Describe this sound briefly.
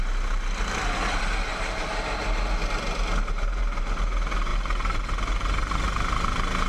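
Go-kart engine running at speed on track, heard from the driver's seat, with a steady heavy low rumble under it.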